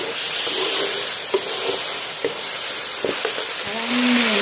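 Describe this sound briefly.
Vegetable stems and meat stir-frying in a wok: steady sizzling with the clicks and scrapes of a spatula against the pan.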